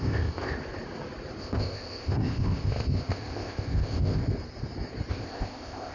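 Outdoor street ambience with wind rumbling irregularly on a handheld phone's microphone, plus a faint steady high-pitched tone.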